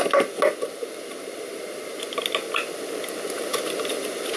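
Tools and small parts being handled on a workbench during a teardown: a quick run of sharp clicks and taps in the first second, then a few faint ticks.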